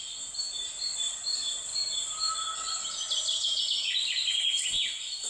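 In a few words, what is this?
birds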